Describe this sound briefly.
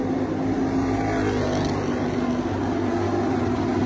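Grand Prix racing motorcycles running down the pit lane one after another. Each engine rises and falls in pitch as the bike passes, over a steady mix of engine sound.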